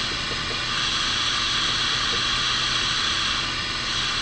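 Steady hiss of background noise, with no distinct sounds standing out.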